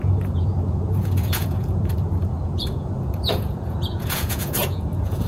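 A scrub-jay rustling and scratching about in dry leaves and pine needles, a few short scratchy sounds spaced out, then a flutter of wings near the end, over a steady low hum.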